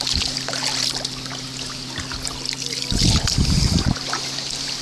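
Kayak paddle strokes on lake water: water dripping and trickling off the paddle blade, with a louder low knock and rumble a little past halfway. A steady low hum runs underneath.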